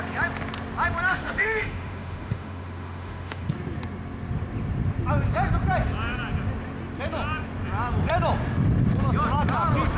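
Young footballers shouting and calling to each other during play, in short high-pitched bursts that come in clusters, loudest near the end. A single sharp knock is heard about three and a half seconds in.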